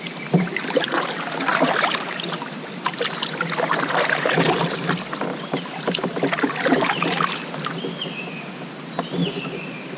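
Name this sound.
kayak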